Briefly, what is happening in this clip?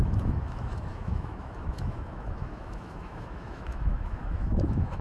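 Gusty wind buffeting a handheld camera's microphone: a low rumble that swells and fades.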